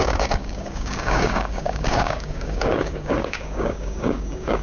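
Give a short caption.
A person biting and chewing crushed ice.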